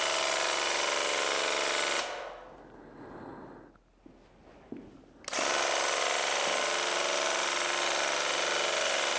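Graco TC Pro handheld airless paint sprayer running with the trigger held, its piston pump buzzing hard as it sprays paint. It runs for about two and a half seconds, drops away, then starts again about five and a half seconds in and keeps going.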